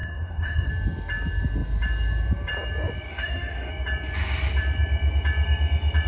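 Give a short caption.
Freight cars rolling over a railroad hump yard.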